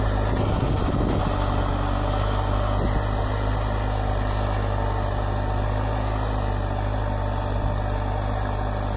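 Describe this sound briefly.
New Holland 7610S tractor's diesel engine running steadily under load while it pulls a disc plough through dry soil.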